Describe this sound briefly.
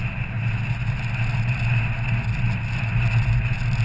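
Car driving up a winding mountain road.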